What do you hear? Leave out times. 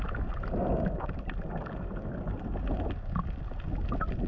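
Muffled underwater noise heard through a camera's waterproof housing: a steady low rush and rumble of moving water as the diver swims, with scattered clicks and crackles.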